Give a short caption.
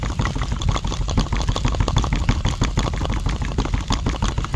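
Small DC motor of a miniature homemade cement mixer running steadily, turning the drum full of wet slurry, with a fast buzzing rattle.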